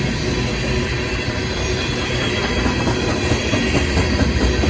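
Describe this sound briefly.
Loaded tank cars of a freight train rolling past: a steady rumble of steel wheels on rail.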